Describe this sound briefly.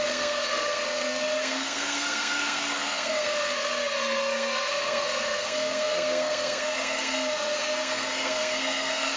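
Sunmile SMG33 electric meat grinder running steadily with a motor whine while grinding chunks of red meat pushed down its feed tube. The pitch dips slightly a few times.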